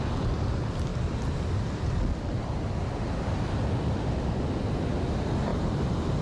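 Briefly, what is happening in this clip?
Wind buffeting the microphone of a camera on a moving bicycle: a loud, steady rumbling noise that holds even throughout.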